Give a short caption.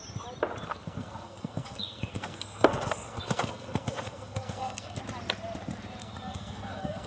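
Horse's hooves thudding on a sand arena as it canters between show-jumping fences.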